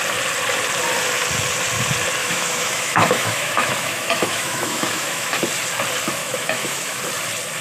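Raw chicken pieces sizzling in hot oil with ginger-garlic paste in a nonstick pot. From about two and a half seconds in, a plastic spoon stirring them knocks against the pot several times; the first knock is the loudest.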